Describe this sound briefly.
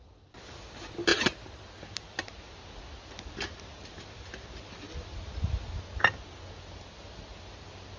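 Small twig fire in a Firebox Nano stove crackling, with scattered single sharp pops.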